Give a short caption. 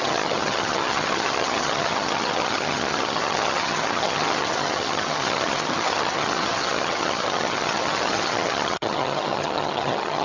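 Steady rushing of a fast-flowing river over stones.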